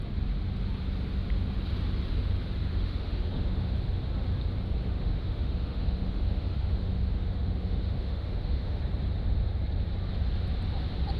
花瓶岩, Hsiao Liouciou Island - At the beach
At the beach, Sound of the waves, Tourists are dabble
Pingtung County, Taiwan, 1 November 2014